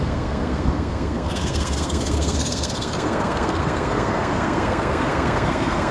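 Small-scale RC rock crawler's electric motor and gears whirring as it climbs between rocks, over a low rumble. About two and a half seconds in this gives way to the steady rush of river rapids.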